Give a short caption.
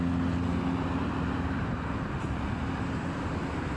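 Road traffic: cars and other vehicles driving past on a multi-lane road, steady tyre and engine noise.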